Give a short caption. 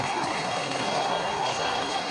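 A live-steam ride-on miniature train passing.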